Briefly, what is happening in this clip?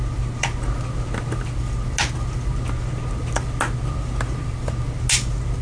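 Flush cutters snipping bits of plastic off the HP 42S calculator's case.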